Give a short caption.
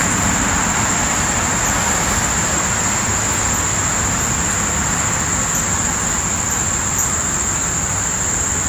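Insects trilling steadily in one continuous high-pitched tone, over a faint steady background hiss.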